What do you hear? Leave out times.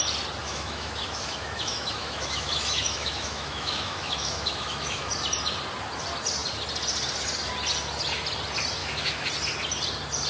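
Outdoor evening ambience.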